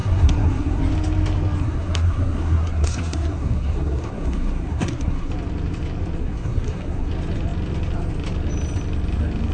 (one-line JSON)
{"title": "Bus 57 Paris - Bus 57", "date": "2011-07-18 14:30:00", "description": "world listening day", "latitude": "48.85", "longitude": "2.38", "altitude": "43", "timezone": "Europe/Paris"}